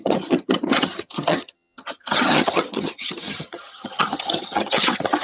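Taped cardboard box being cut open with a box cutter and its flaps pulled apart: a run of scraping, tearing and crinkling noises with short pauses between them.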